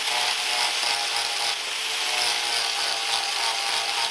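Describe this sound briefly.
Angle grinder running steadily with a high motor whine, its abrasive disc grinding against a round wooden knife handle to shape and smooth it.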